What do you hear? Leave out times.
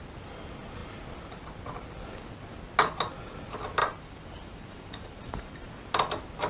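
Sharp metallic clicks and ticks from a hand tap being turned with a tap wrench to start a quarter BSF thread in a metal bracket. A single click comes early.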